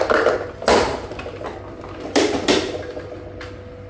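Hard plastic toy truck parts knocking and clacking as they are handled, with a few sharp knocks: the loudest about a second in, and two more close together about two and a half seconds in.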